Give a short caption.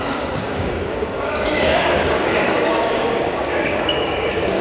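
A futsal ball being kicked and bouncing on an indoor court, repeated sharp knocks echoing in a large hall, under players' and spectators' shouts and chatter that swell several times.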